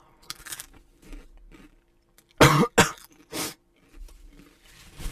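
A person coughing from the heat of Flamin' Hot Cheetos: a few small throat sounds, then three sharp, loud coughs in quick succession about two and a half seconds in, and a weaker one near the end.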